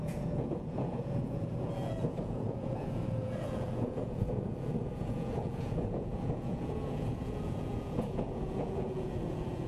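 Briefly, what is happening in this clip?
Steady running noise inside a JR 313 series 8000-subseries EMU motor car (KuMoHa 313-8502), wheels on rail and body rumble.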